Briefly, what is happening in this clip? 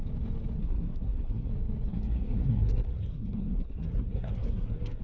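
Iveco Crossway LE city bus driving, heard from inside at the front: a steady engine and road drone with faint clicks and rattles from the bus's fittings.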